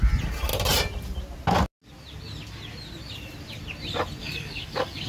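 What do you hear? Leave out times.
Chickens clucking, amid scattered knocks and a low rumble.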